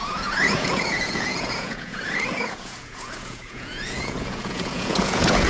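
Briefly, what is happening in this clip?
Brushless electric motor and gears of a 1/10 RC monster truck on a 2S battery, whining up and down in pitch as the throttle is worked on a dirt trail climb.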